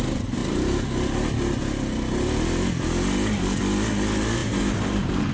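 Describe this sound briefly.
Single-cylinder engine of a 2014 Honda Rancher 420 DCT four-wheeler running under way at a fairly steady pitch, with only small changes in throttle.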